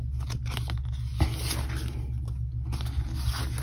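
Paper sticker sheets rustling and sliding against each other as they are handled and shuffled, with a few small clicks and a steady low hum underneath.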